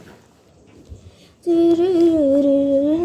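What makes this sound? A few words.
humming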